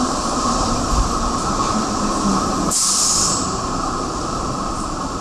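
Berlin U-Bahn large-profile train entering the station and running along the platform with a steady hum and running noise. About two and a half seconds in, a sudden loud hiss of air cuts in and dies away within a second.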